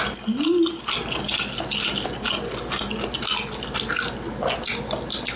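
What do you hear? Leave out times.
Close-miked mukbang eating sounds: chewing.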